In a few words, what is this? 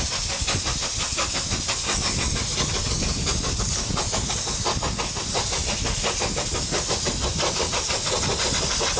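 steam locomotive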